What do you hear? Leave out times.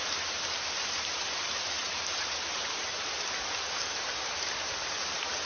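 Steady rain: an even, constant hiss with scattered faint ticks of single drops.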